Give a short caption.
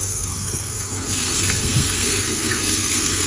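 Kitchen tap running, the stream splashing over corn cobs in a plastic colander in a stainless steel sink as they are rinsed by hand.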